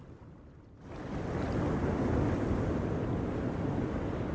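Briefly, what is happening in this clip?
Ocean surf: waves breaking and washing in, swelling and ebbing in slow surges.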